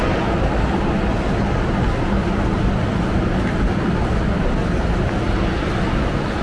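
Steady city street ambience: a constant low hum of traffic with no distinct events.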